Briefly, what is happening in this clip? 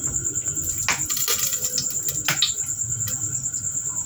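A faint, steady, high-pitched pulsing trill.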